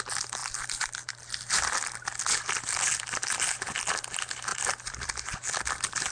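Foil wrapper of a Press Pass football card pack crinkling and tearing as it is ripped open by hand, with the sharpest tears about one and a half seconds in and just under two and a half seconds in.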